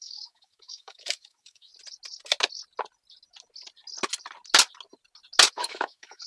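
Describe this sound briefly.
A pneumatic brad nailer fires a few sharp shots into small wood pieces.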